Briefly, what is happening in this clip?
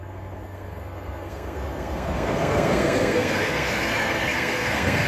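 Express passenger train running through the station at speed without stopping. A low hum grows as it approaches.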